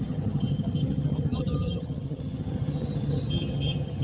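A vehicle engine running close by with a rapid low pulsing beat, loudest over the first two seconds and then fading. A man's voice speaks briefly in the middle, and a few short high beeps sound near the end.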